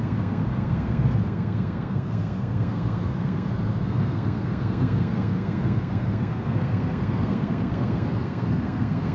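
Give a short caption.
Steady engine and tyre noise heard inside the cabin of a car driving along a road at an even speed.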